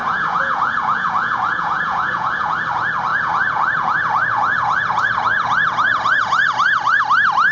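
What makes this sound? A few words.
fire truck siren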